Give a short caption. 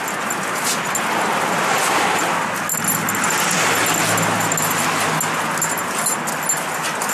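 A dog walking on a leash over concrete: scattered light clicks and jingles from its claws and collar tags over a steady background hiss.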